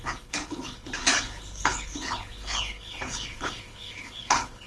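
A slotted metal spatula scraping and pushing dry semolina around a nonstick frying pan as it roasts, in quick, irregular strokes.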